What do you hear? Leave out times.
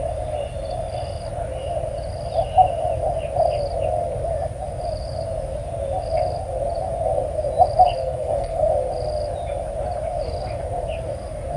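Riverbank insects and birds.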